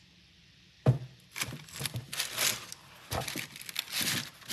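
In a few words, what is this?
tissue paper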